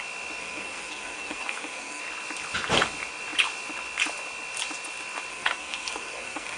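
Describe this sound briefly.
A person chewing and biting fried chicken close to the microphone. It is quiet for most of the time, with a faint steady high whine underneath.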